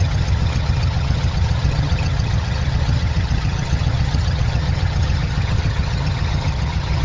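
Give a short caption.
Air-cooled flat-four engine of a 1954 Volkswagen Beetle idling steadily, heard through its twin-tip exhaust.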